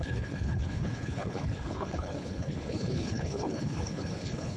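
Vehicle ride noise: a steady low engine and road rumble with wind buffeting the microphone while moving along a road.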